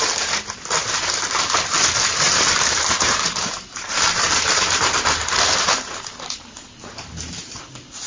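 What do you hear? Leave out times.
Crinkly white parcel wrapping being crumpled and pulled open by hand.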